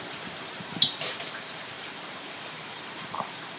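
Steady hiss of a propane wok burner heating oil in a carbon steel wok, with a few light ticks and crackles about half a second in and one more near the end.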